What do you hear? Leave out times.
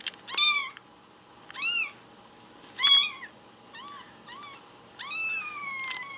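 Week-old newborn kittens mewing over and over.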